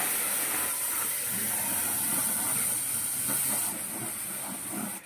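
Shakti S5 1900 W electric high-pressure car washer spraying a jet of water against a car's door panel and wheel: a loud, steady hiss of spray over the hum of the pump motor. It cuts off suddenly shortly before the end as the trigger is released.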